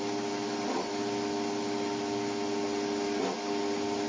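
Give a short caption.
Monoprice Select Plus 3D printer printing a first layer: its stepper motors whine in steady tones.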